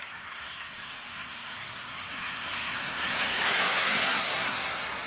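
A car driving past on the street: tyre hiss swells to a peak about three and a half seconds in, then fades.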